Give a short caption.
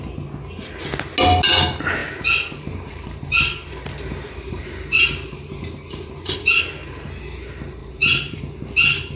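Metal spoon clinking and scraping against a steel bowl and an aluminium pressure cooker as washed rice is scraped into the cooker: short, irregular knocks and clinks.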